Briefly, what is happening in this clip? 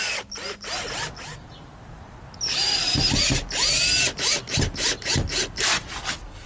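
Cordless drill driving screws through a vinyl fence post into the fence rails.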